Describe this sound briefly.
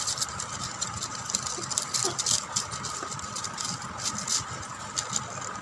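Cut paper strips of a handmade paper flower rustling and crackling as fingers press and fluff the petals, in short irregular crackles, over a faint steady high tone.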